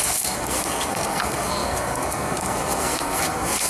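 Wood campfire crackling under a cooking pot, with scattered small, sharp pops over a steady low background rush.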